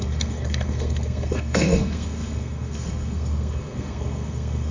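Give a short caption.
Liquid being poured into a small container.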